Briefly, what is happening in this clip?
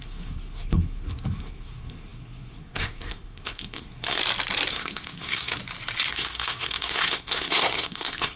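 A few soft clicks of trading cards being handled.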